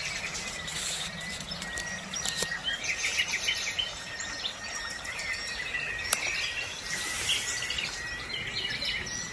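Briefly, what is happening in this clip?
Birds singing.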